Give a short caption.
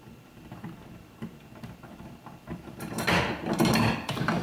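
Light switch wall plate being worked free.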